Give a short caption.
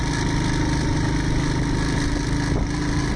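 A vehicle engine running steadily while on the move, with wind noise on the microphone.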